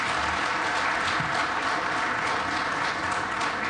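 Chamber full of deputies applauding, a dense steady clapping.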